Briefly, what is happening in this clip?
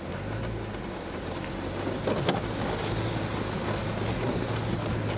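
Land Rover 4x4 engine pulling steadily through deep flood water.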